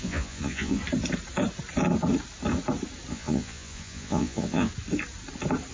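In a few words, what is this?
rabbit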